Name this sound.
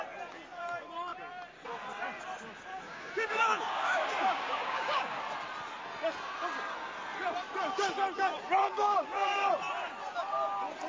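shouting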